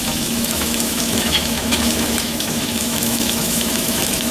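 Shrimp in oil in a cast-iron skillet and chicken on a charcoal grill grate sizzling steadily, with scattered small crackles and pops. A steady low hum sits underneath.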